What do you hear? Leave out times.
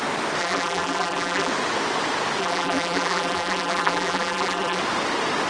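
River water spilling over a concrete weir and crashing into foaming whitewater below: a steady, unbroken rush of falling water.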